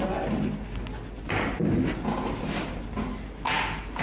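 Coloured pencil scratching across paper while a drawing is coloured in, with a few louder short strokes, the loudest about one and a half seconds in and again near the end.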